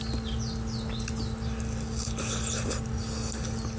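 Close-up chewing of fresh strawberries: wet mouth smacks and crunchy clicks every second or so, with birds chirping faintly in the background.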